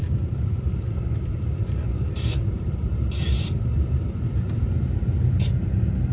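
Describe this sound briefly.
Steady low rumble of a vehicle's engine and tyres on the road, heard from inside the moving cab, with a few short hisses.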